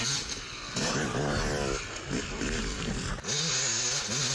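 Yamaha YZ250 two-stroke dirt bike engine revving hard as it is ridden over a dirt jump, its pitch climbing and dropping repeatedly as the throttle is opened and shut.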